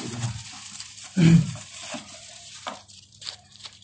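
Disposable plastic glove crinkling and rustling as hands handle an ink syringe and bottle, with a few light clicks. A brief, louder low sound about one and a half seconds in.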